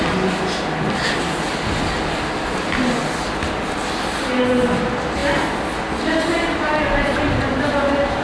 Central Area, Cluj-Napoca, Rumänien - Cluj, hungarian theatre, studio
Inside the studio hall of the hungarian theatre. The sounds of silent conversations and warm upmovements of a dancer on stage.
international city scapes - topographic field recordings and social ambiences
Cluj-Napoca, Romania